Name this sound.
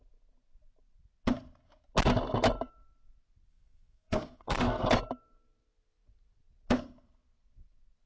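shotgun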